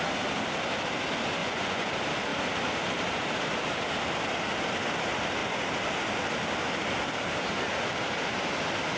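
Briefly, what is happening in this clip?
Gullfoss, a broad waterfall in two stages, with a loud, steady rush of heavy falling water.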